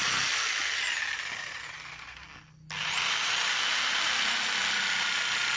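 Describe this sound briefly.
Modern M-2200L electric jigsaw sawing through a wooden plank, with a steady high motor whine.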